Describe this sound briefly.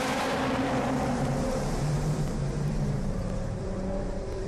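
Modified Nissan GT-R engines with aftermarket exhaust, heard from a neighbouring car as they drive and accelerate, the pitch climbing with the revs.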